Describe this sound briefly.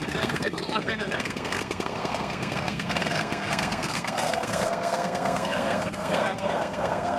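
Two-stroke moped engine running steadily.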